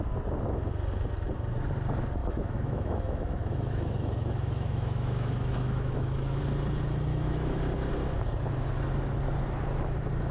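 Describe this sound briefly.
A small engine runs steadily while moving, its pitch slowly rising and falling, with heavy wind noise on the microphone.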